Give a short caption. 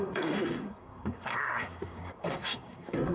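Clicks, clinks and knocks of hand tools and metal fittings being handled while a rubber gas hose is fitted to a regulator and gas pipe.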